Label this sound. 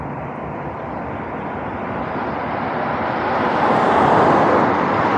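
car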